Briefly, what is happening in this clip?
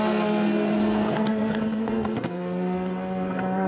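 Twin-engine VW Lupo accelerating hard, its engine pitch climbing and stepping through gear changes. After a sharp click, a drag-race car accelerates down the strip, its pitch rising in several sweeps with a drop at each shift.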